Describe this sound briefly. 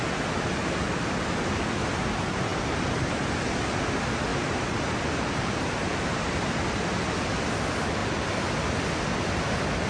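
Class 6 whitewater rapids of the Niagara River rushing: a steady, even rush of water noise at a constant level.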